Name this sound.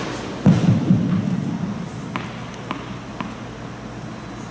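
tennis racket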